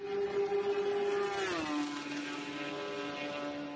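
Racing car engine note, starting abruptly and held high and steady, then dropping in pitch about two seconds in like a car passing by, and fading away near the end.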